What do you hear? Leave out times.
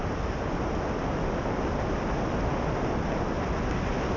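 Wind rushing over the wrist-mounted camera's microphone as a tandem skydiving pair descend under the parachute. The noise is loud and steady.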